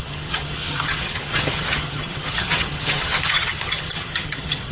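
Small clicks and clinks of a Vz. 58 rifle's parts being handled as the handguard is fitted back over the gas piston, with a quick run of clicks about three and a half seconds in. A steady low hum runs underneath.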